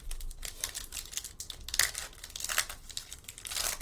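Silver foil wrapper of a trading card pack crinkling and tearing open by hand: a run of sharp crackles, with louder rips about two seconds in and near the end.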